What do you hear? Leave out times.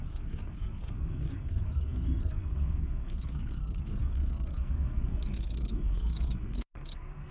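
European field cricket calling.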